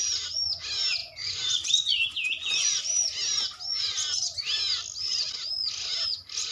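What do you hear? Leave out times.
Oriental magpie-robin (kacer) calls.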